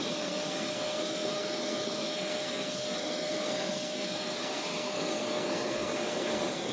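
Worx 20 V cordless wet and dry vacuum running with a steady motor whine over a rush of air, sucking at a door-threshold groove through a crevice tool to pull out a stuck stone. About six and a half seconds in it is switched off and the whine falls in pitch as the motor winds down.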